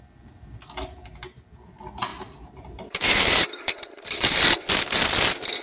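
Cordless drill with a screwdriver bit driving an electrical outlet's mounting screws. After a few faint clicks, it runs in a short burst about three seconds in, then in several shorter bursts a second or so later.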